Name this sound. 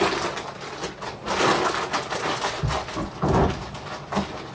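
plastic bag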